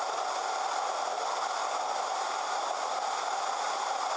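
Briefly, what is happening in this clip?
Electric motor and propeller of an Easyglider Pro RC plane, heard from the camera on board, running steadily with air rushing past; the whine's pitch drifts slowly up and down.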